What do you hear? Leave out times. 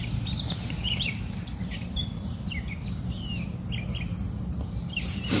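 Birds chirping and calling in short, scattered notes over a steady low background rumble.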